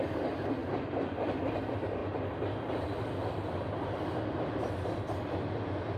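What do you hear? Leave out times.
Doublestack intermodal freight trains rolling past.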